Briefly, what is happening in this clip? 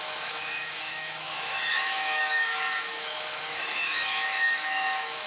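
Porter Spindle Carver's rotary cutter running at speed and grinding into a wooden axe-handle blank: a steady machine whine with a rough rasp of wood being cut.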